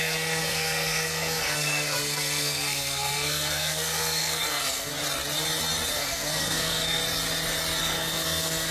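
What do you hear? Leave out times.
Cordless angle grinder cutting into a steel pole, sparks flying: a continuous loud motor whine over a harsh grinding hiss, its pitch wandering up and down as the disc bites into the metal.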